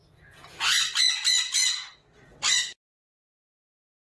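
Parrot chicks in the nest giving harsh begging squawks: a quick run of about five calls, then one more a moment later.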